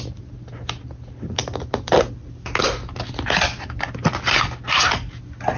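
Paperboard box of an Apple silicone phone case being torn open and handled, the case then slid out. A run of short tearing, scraping and rustling sounds, loudest a little over two and a half seconds in.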